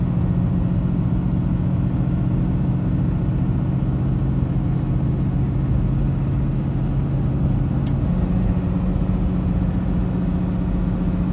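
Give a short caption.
Semi-truck's diesel engine and road noise heard from inside the cab, a steady drone.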